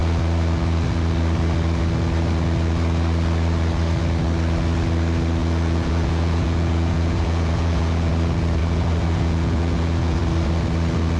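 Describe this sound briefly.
Cessna 172's piston engine and propeller droning steadily in flight, a constant low hum with rushing air over it, heard from a camera mounted outside on the wing.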